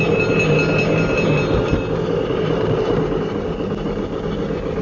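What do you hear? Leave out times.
LGB model of the Saxon IV K narrow-gauge steam locomotive running under way. Its mfx sound decoder plays the steam running sound through the locomotive's loudspeaker, mixed with the steady rolling noise of the model on garden-railway track.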